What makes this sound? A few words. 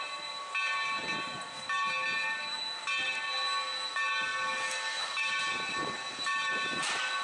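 locomotive bell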